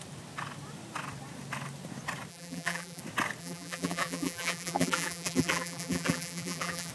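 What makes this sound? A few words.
horse hooves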